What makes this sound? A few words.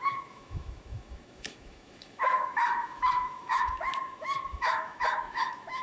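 dog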